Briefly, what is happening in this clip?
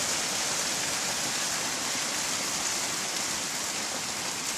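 Heavy rain falling.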